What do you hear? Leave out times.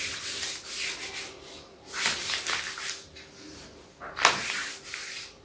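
Cloth rubbing over a chalkboard, wiping chalk off in a series of faint swishing strokes.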